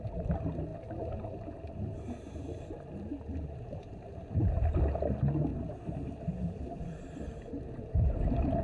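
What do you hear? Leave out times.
Scuba diver breathing through a regulator, heard underwater.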